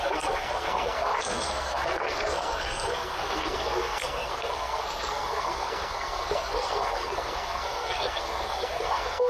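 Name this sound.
river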